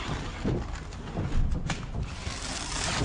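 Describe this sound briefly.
Plastic rustling and crackling as a black plastic bag and clear stretch wrap, pulled off a hand roll, are wrapped around a race engine, with several sharp knocks.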